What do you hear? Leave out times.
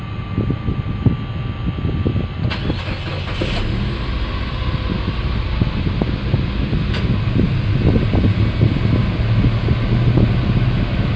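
A low rumble.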